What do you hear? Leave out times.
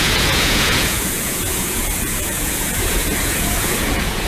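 Large waterfall heard close up: a loud, steady rush of falling water.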